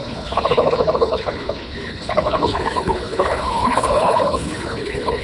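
Broody aseel hen giving rapid, stuttering growl-like clucks in several short bouts: the warning call of a sitting hen disturbed on her eggs.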